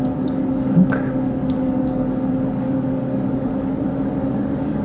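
Steady low electrical hum with background hiss, with a few faint computer-mouse clicks in the first two seconds and a slightly louder click about a second in.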